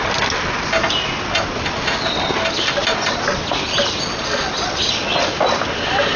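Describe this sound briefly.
Light, scattered clicks and taps of small parts being handled and fitted.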